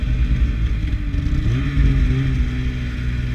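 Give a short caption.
Snowmobile engine running under throttle while the sled is ridden through snow, its pitch rising and falling with the throttle.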